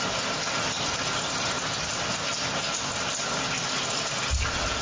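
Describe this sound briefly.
Steady rushing noise like gushing water, the sound score of a stage dance piece.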